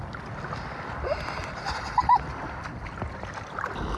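Small waves lapping at a sandy shoreline, with wind on the microphone. About two seconds in, two short, sharp high-pitched chirps sound close together, louder than the water.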